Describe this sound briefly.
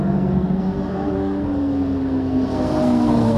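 Sport motorcycle engines revving hard as bikes ride through a bend on a race circuit.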